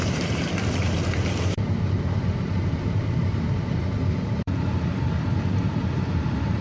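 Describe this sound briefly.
Seasoning sauce sizzling and bubbling in a hot frying pan around pan-fried stuffed bitter melon.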